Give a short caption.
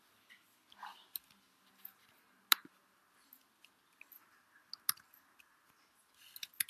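Scattered keystrokes on a computer keyboard and mouse clicks: single sharp clicks at irregular intervals, some in quick pairs, with quiet gaps between.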